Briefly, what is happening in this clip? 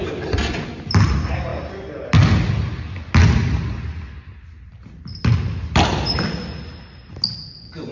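Basketball bouncing on a hardwood gym floor, each hit echoing in the large hall.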